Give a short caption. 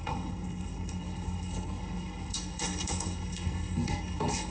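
Wooden spatula stirring and scraping a stir-fry in a metal wok, with irregular knocks and scrapes against the pan and a light sizzle.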